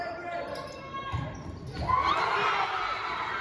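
Volleyball thudding in a gymnasium hall about a second in, then a loud burst of spectators yelling and cheering as the deciding point is won.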